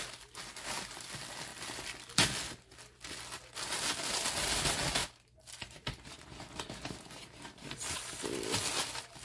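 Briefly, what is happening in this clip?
Clear plastic wrapping crinkling and rustling as it is pulled off a packaged handbag by hand, with a few sharper snaps along the way.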